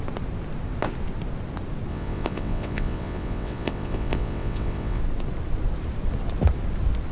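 Wood campfire crackling, with irregular sharp pops, the loudest about a second in, and a dull thump near the end.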